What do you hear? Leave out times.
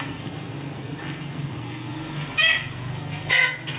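Alexandrine parakeets giving four short, harsh squawks.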